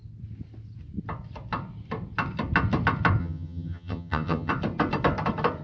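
Quick runs of sharp metal clicks, several a second, coming in two main bursts, from hand-tool work on a ZIL truck's wheel hub as it is being taken apart.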